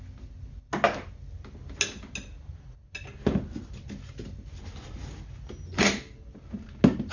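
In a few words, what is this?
cordless drill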